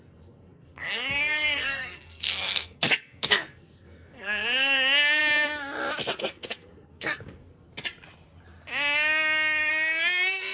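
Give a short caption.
A toddler's long, high-pitched playful squeals.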